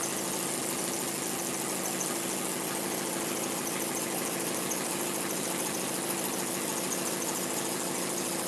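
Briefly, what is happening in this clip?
Alcohol-fired four-cylinder vacuum (flame-licker) model engine with camshaft-driven valves running at a steady speed, a fast, even ticking over a steady hum.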